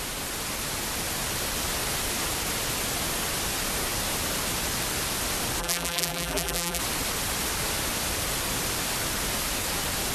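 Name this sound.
pink noise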